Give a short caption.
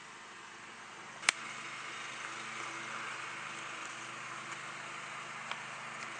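Small wood-and-paper fire being lit in the base of a Kelly Kettle storm kettle: a steady hiss with scattered sharp crackles and snaps.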